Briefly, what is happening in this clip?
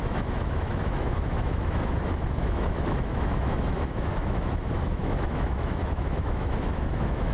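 A car driving steadily at cruising speed on an open road: a continuous rumble of wind and road noise, strongest in the low end, as heard from a camera mounted outside on the car.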